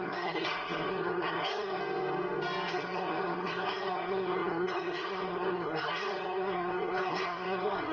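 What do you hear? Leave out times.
Four swinging church bells, tuned D, D-sharp, F and G, ringing together in full peal, their strikes following one another steadily and overlapping without a break.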